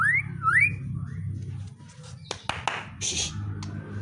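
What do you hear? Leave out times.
White-rumped shama (murai batu) singing.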